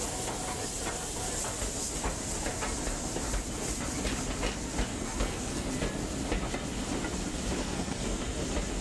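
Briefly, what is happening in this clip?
Southern Railway 'Lord Nelson' class 4-6-0 No. 850 steam locomotive and its coaches passing close by, wheels clicking and clattering over the rail joints, over a steady hiss.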